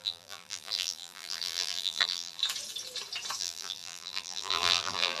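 Hot oil in a wok sizzling and crackling with many small pops as flour is poured in from a plastic bag, which rustles, a little louder about four and a half seconds in. This is the start of a flour-and-oil roux for a white cream sauce.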